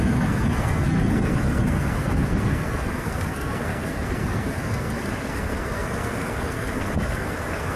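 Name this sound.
storm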